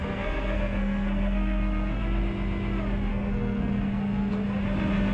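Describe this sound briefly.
Rollback tow truck's hydraulic winch running with the truck engine driving it, pulling the wheel-less pickup up the flatbed.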